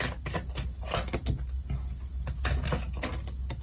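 A tarot deck being shuffled and handled by hand: a run of soft, irregular card clicks and slaps, with one sharper snap a little after a second in.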